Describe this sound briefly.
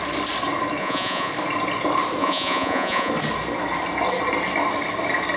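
Thin jet of water spraying steadily from a bathroom tap fitting onto tiled floor and wall, a continuous hiss with spattering, and a faint steady tone running under it.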